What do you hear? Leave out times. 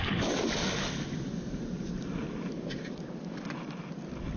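Wind on the microphone and water splashing and lapping around a small boat.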